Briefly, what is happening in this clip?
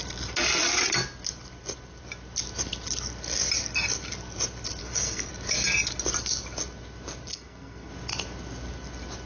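Metal spoon and fork scraping and clinking on a plate, gathering up the last grains of fried rice: many short scrapes and clinks.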